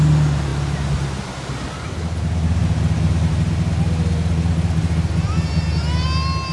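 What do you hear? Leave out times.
A pickup truck engine running at low revs as the truck drives slowly on sand.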